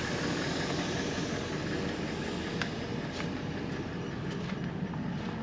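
Air hissing steadily out of a four-wheel-drive's tyre valve as the tyre pressure is let down.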